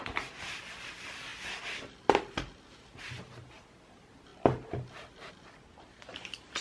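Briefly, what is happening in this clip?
Things being handled and set down on a desk: irregular knocks and taps, with some rubbing and rustling in between.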